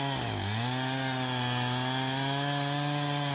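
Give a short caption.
Chainsaw running at full throttle in a chainsaw mill, ripping lengthwise through a poplar log.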